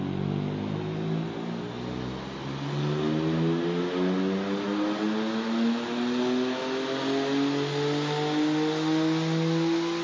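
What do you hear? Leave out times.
Car engine pulling under load on a chassis dyno during a power run.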